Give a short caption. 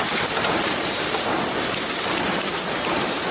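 Automatic ring binder clip assembly machine running: a continuous dense metallic rattle and clatter from the vibratory bowl feeder shaking wire ring clips and from the feed track and tooling.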